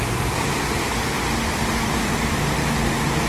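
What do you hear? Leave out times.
Steady rush of river water spilling over a low weir, mixed with rumbling road traffic from an elevated overpass.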